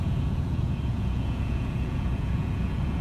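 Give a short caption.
Cessna 172's engine and propeller running at low power, heard from inside the cockpit while landing.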